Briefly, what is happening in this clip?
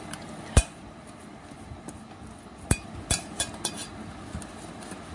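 A silicone pastry brush with a metal handle knocking and clinking against a metal bowl as ghee is brushed around its inside. A handful of sharp, scattered clinks.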